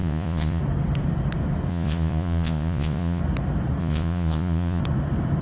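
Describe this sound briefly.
Car cabin noise while driving at a steady speed on an open road: a low engine drone with tyre and road rumble.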